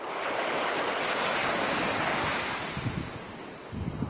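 Surf washing onto a beach: the hiss of one wave swells to a peak about halfway through and fades, with wind rumbling on the microphone near the end.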